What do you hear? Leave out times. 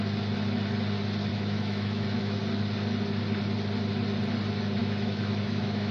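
Beko 6 kg front-loading washing machine running with a steady, even motor hum.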